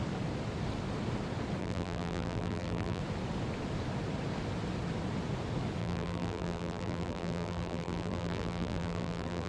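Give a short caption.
Floodwater rushing over a river weir and churning below it: a steady roar of water.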